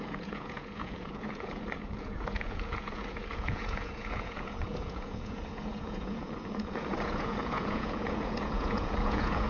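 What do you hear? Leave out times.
Mountain bike rolling downhill over rough dirt and brick paving: tyre noise with frequent knocks and rattles from the bike over bumps.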